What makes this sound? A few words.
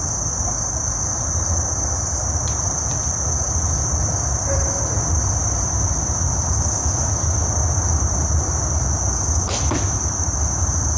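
bow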